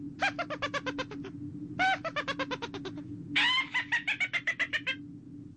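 High-pitched witch's cackle: four bursts of rapid 'heh-heh-heh' notes, each falling a little in pitch, over a steady low tone that cuts off just before the end.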